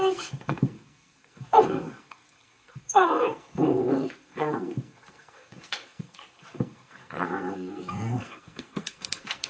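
A Eurohound puppy and a Nova Scotia Duck Tolling Retriever play-wrestling: a string of short growls and yelps about a second apart, several falling in pitch, then a longer growl a little before the end. It is play growling, fierce-sounding but not aggression.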